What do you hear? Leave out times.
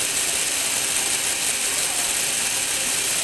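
LEGO Technic gearbox driven by a Power Functions electric motor, running with a steady whir of plastic gears meshing.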